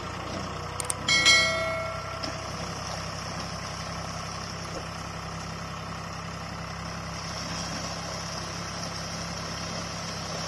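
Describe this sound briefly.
Swaraj 744 FE tractor's diesel engine running steadily while the hydraulic tipping trolley is raised.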